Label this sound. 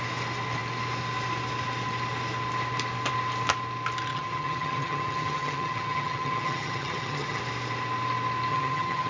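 machine hum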